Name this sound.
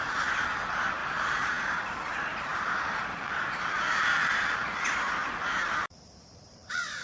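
crow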